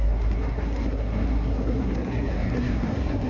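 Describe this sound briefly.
Wind buffeting the microphone on a moving bicycle, a steady rushing noise.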